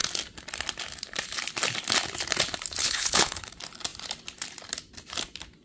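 Foil wrapper of a Topps baseball card jumbo pack crinkling and tearing as it is ripped open and peeled back. It dies down about five and a half seconds in, as the stack of cards comes out.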